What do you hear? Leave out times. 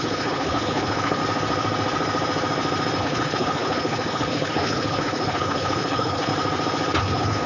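A motor-driven machine running steadily with a constant hum and whine, and a few faint knocks.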